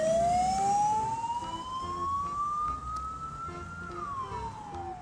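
Ambulance siren wailing: one slow sweep that climbs in pitch for about four seconds, then falls away near the end.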